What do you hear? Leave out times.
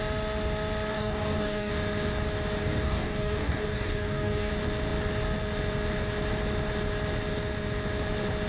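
FPV model airplane's motor and propeller running in flight as heard from the onboard camera: a steady whine over a rushing wind noise.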